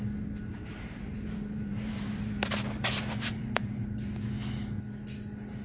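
A steady low mechanical hum, with a few light knocks and clicks of footsteps on a bare concrete floor.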